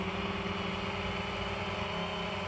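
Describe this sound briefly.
Camera drone's motors and propellers humming steadily in flight, with small shifts in pitch as the motor speed changes.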